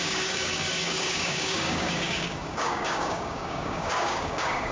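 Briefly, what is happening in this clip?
Antique sawmill driven by a steam traction engine, its saw blade running and cutting through a log with a loud, harsh noise.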